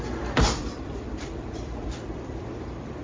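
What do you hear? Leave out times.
A kitchen utensil drawer pulled open and cutlery clattering as a knife is picked out.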